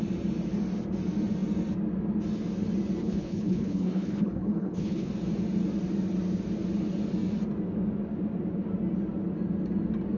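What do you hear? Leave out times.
Gravity-feed spray gun hissing as it sprays paint.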